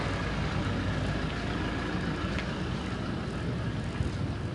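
Steady low wind rumble on the microphone of a moving bicycle, with road noise and a few faint ticks.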